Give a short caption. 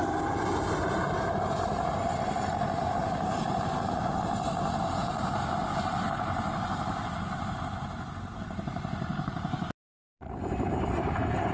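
Mi-2 helicopter's twin turboshaft engines and main rotor in flight as it passes overhead.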